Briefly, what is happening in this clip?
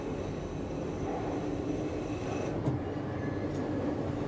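1984 KONE inclined elevator car running along its sloping track, heard from inside the car as a steady rumble with a low hum.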